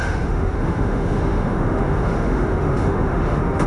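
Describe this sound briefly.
Steady road and wind noise inside an electric car's cabin at highway speed, mostly tyre rumble on the pavement with no engine sound.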